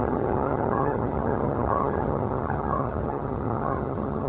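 A flock of geese honking: many short, irregular calls, several a second, over a faint low rumble.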